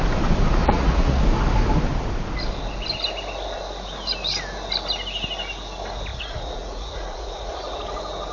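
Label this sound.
galah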